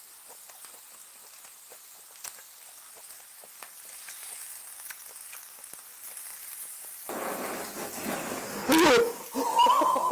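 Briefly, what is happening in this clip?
Meat sizzling on a grill, a steady hiss with scattered small crackles.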